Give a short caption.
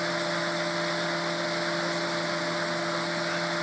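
An engine idling steadily: a constant low hum that never changes pitch.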